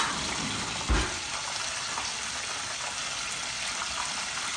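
Chicken wings deep-frying in a pot of hot oil, a steady sizzling hiss. In the first second or so there is a clatter and then a knock as kitchen tongs are fetched from a utensil drawer.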